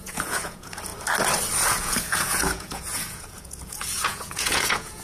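Cardboard shipping box and paper being handled. Irregular rustles and scrapes come as the box flaps are folded back and the book and a paper invoice are moved, with the loudest scrape a little over a second in and another cluster near the end.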